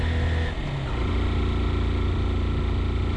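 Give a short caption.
Vehicle engine running while driving up a road, over a heavy low rumble.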